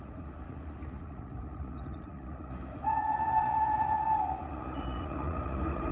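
WAP-5 electric locomotive approaching at speed, the rumble of wheels on rail growing steadily louder. About halfway in it sounds its horn in one loud blast of about a second and a half.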